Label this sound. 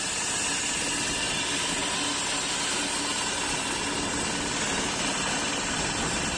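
concrete saw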